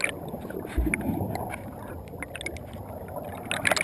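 Churning whitewater heard with the camera submerged: a muffled low rush with scattered bubble clicks and a low thump about a second in.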